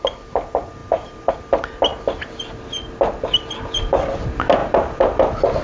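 Dry-erase marker tapping and squeaking on a whiteboard as words are written: an irregular run of sharp taps, about three a second, with short high squeaks between them. The taps are loudest around the fifth second.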